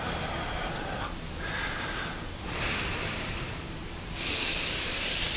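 A man breathing heavily through slow, effortful arm circles: two hissing breaths, a short one about three seconds in and a longer, louder one about four and a half seconds in.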